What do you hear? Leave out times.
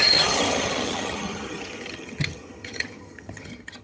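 Dyson cordless stick vacuum running on carpet: a steady rush of suction with a constant high motor whine.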